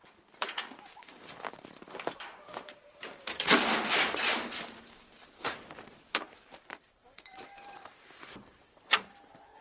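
Footsteps and handling noises as a wooden chicken-coop gate and door are opened: scattered knocks and clicks, a louder scraping rustle a few seconds in, and a sharp metal latch clink with a short ring near the end.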